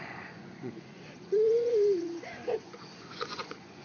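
A person's drawn-out vocal call, one held note that rises slightly and then falls, followed by a couple of short vocal sounds and a few faint clicks near the end.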